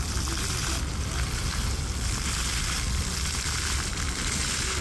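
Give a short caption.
Fountain jets spraying and water splashing down in a steady hiss, with a fluctuating low rumble underneath.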